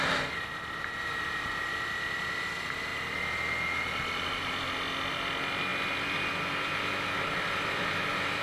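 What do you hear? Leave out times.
Wind rushing over an action camera on a moving motorcycle, with the Honda CBR250R's engine running underneath and its pitch rising slowly at times.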